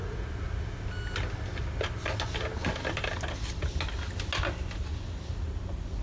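Scattered light clicks and knocks of a small electric door-lock motor being freed from a metal bench vise and handled while multimeter probes are put on its terminals, the sharpest knock just before four and a half seconds in. A short high beep sounds about a second in.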